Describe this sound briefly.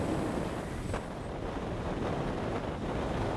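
Wind rushing over the onboard camera microphone of a radio-control plane in low, fast flight. A thin high whine.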